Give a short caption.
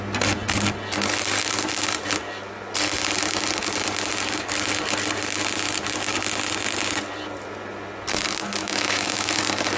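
Stick (arc) welding with a transformer welder.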